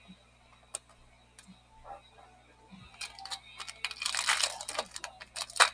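Foil trading-card pack wrapper being torn open and crinkled in the hands, starting about two and a half seconds in after a couple of faint clicks.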